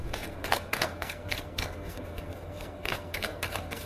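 A deck of tarot cards being shuffled by hand: a quick, irregular run of card clicks and slaps over a low steady hum.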